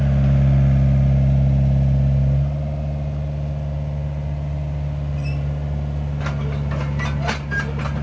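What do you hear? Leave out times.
Takeuchi TB175C midi excavator's diesel engine running.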